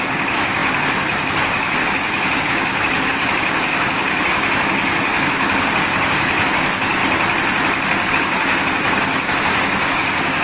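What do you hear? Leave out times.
Engine-driven mobile rice mill running steadily and loudly while it mills rice.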